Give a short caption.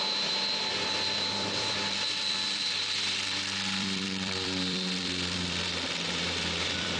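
Hawker Siddeley HS 748 turboprop at take-off power rolling along the runway: a loud, steady high whine from its Rolls-Royce Dart engines over the propeller roar.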